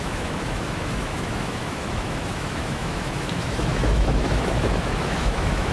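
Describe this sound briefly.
Torrential rain pouring down steadily in a thunderstorm.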